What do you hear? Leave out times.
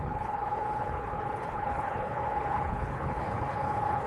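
Twin-turboprop airliner on final approach: a steady engine whine over a low rumble.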